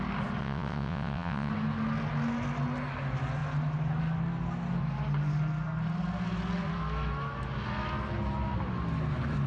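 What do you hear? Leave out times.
Several IMSA sports-car race engines lapping the circuit without a break. Their engine notes rise and fall again and again, overlapping as the cars accelerate and slow.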